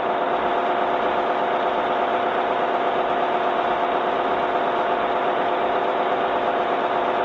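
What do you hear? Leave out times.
1951 McLaren 14-litre four-cylinder diesel engine of a 55 kW Brush generator set running steadily at its rated speed of about 1000 rpm.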